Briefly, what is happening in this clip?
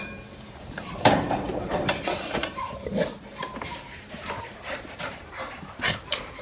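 Several dogs scrambling over stacked hay bales.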